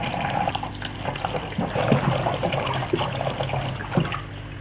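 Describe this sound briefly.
Tap water running into a stainless steel sink while hands swish and rinse rape greens in it, with irregular splashes and sloshing.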